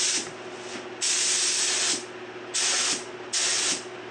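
Compressed-air paint spray gun triggered in short hissing bursts while its pressure and fan pattern are set. One burst is cut off just after the start, followed by a longer one of about a second and two shorter ones about a second later.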